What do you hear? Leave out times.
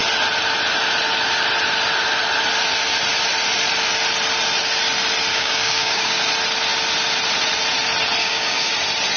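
Electric hand drill spinning a grinding bit in the port of a Suzuki Tornado two-stroke cylinder, porting the block.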